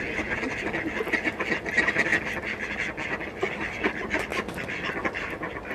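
Grey squirrel chewing and gnawing nuts and seeds close to the microphone: a fast, continuous crunching with sharp clicks, dying down near the end.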